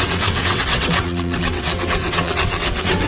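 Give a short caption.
An onion being grated on a stainless steel box grater.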